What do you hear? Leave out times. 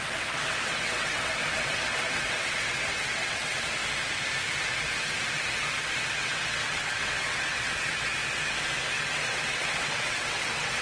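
Loud, steady hiss that does not change, brightest in the upper-middle range, with a faint low hum beneath.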